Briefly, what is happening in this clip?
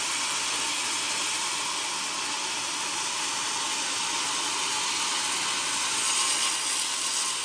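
Log band saw mill ripping a coconut log lengthwise.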